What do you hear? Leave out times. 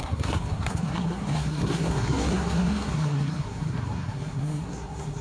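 Small motorcycle engine running at low speed, a steady rapid low pulsing heard from on the bike.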